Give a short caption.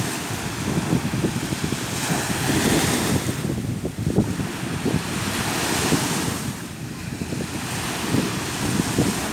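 Small waves breaking and washing up a sandy beach.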